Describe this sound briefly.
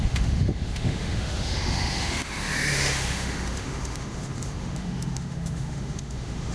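Road traffic, motorcycles among it, passing over a heavy steady low rumble.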